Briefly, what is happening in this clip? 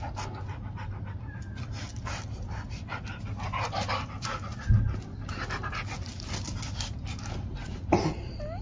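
Dog panting steadily.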